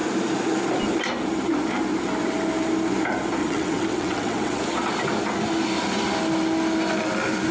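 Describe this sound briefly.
Komatsu hydraulic excavator working, its engine and hydraulics running as a steady drone with a hiss on top, broken by a few sharp clanks and knocks.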